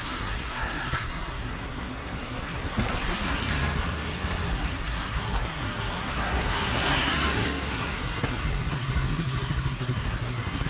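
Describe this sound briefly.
Street traffic: cars passing on a road over a steady low rumble, with several vehicles swelling past over the span.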